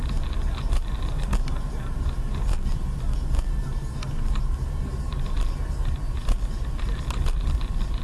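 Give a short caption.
Steady low rumble of road and engine noise inside a moving car, as picked up by a dashcam.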